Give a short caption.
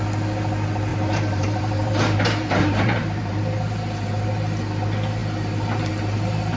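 JCB 3DX backhoe loader's diesel engine running steadily as the backhoe digs, with a few short knocks and clatters scattered through.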